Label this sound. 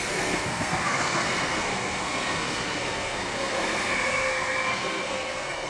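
train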